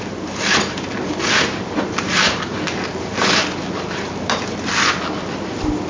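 Chef's knife slicing through napa cabbage onto a plastic cutting board: about six short cuts, roughly one a second.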